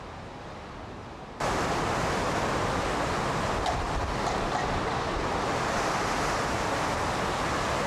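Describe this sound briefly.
Hurricane-force wind and driving rain from Hurricane Katrina blowing hard across the microphone as a steady rushing noise, mixed with storm-surge waves breaking.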